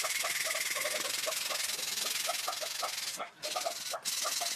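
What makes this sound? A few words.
sanding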